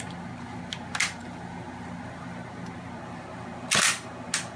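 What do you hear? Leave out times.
Lego rubber-band blowback rifle firing single shots.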